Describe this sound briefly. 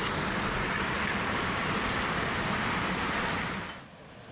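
A fly buzzing on and off over a steady outdoor rushing noise.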